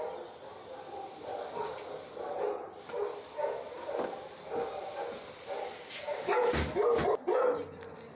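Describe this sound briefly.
Dogs barking in a shelter kennel: a continuous chorus of barking in the background.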